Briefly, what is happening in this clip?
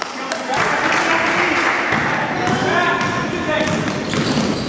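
A basketball bounces and dribbles on a gym's wooden floor during a game, with players' voices calling out and echoing in the large hall.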